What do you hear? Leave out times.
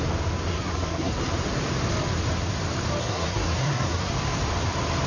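Speedboat under way: a steady drone from its engines over the rush of water from the wake.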